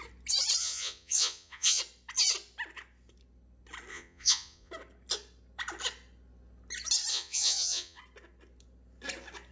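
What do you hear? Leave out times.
Baby macaque crying in many short, high-pitched screeching squeals, distressed and afraid of being bathed in water.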